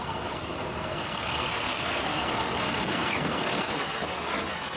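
Heavy diesel machinery of the submarine move running steadily: the multi-axle modular transporter's power units and the barge's ballast pumps, growing louder about two seconds in. A steady high whine joins near the end.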